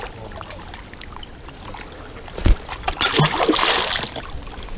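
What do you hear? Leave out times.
River water trickling and lapping at the bank, with scattered small clicks and knocks.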